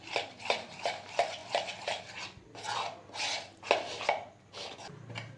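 Steel spoon stirring a thick flour-and-water batter in a bowl. It clicks and scrapes against the bowl in quick, uneven strokes, about three a second.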